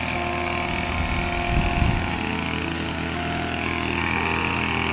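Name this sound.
brush cutter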